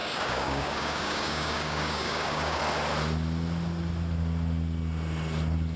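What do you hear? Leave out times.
Steady rushing of wind and propeller noise picked up by the onboard camera of a fixed-wing FPV model plane in flight.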